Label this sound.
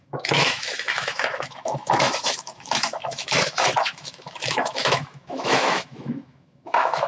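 wrapping paper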